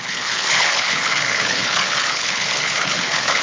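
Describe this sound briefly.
Several battery-powered toy cars running along a flexible plastic race track: a steady mechanical whir of small motors and plastic wheels on the track.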